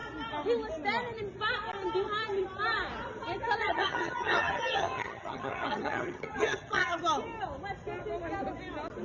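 Speech only: several people talking over each other, the words indistinct.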